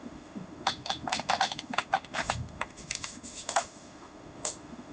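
Small plastic clicks and taps as the Kensington SlimBlade Pro's USB receiver dongle is handled and pushed into its storage slot on the underside of the trackball. A quick flurry of clicks comes first, then two single sharp clicks near the end.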